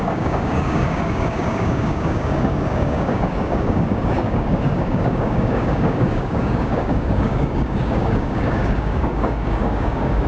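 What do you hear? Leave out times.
Osaka Metro 25 series subway train running: steady rumble and clatter of wheels on rail, with the motor whine slowly falling in pitch as the train slows for the next station.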